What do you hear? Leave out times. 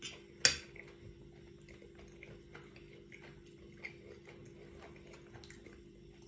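Eating spaghetti from a plate: a fork tapping and clinking against the plate.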